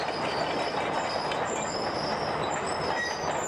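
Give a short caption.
John Deere 750C crawler dozer on the move: its diesel engine runs steadily under the clank of its steel tracks.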